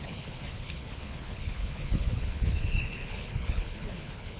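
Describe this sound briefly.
Crickets trilling steadily in one high, continuous tone.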